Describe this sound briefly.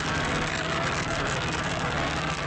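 Off-road vehicle's motor running steadily, with a faintly wavering whine over a low drone. It is heard loud and distorted through the microphone of the camera mounted on the vehicle as it drives through brush.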